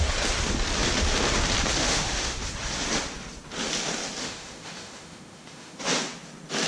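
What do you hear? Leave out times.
Paper packing material and crinkle-cut paper shred rustled and crumpled by hand inside a cardboard box, on and off with short pauses.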